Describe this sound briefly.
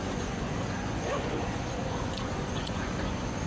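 Steady low background rumble at an even level.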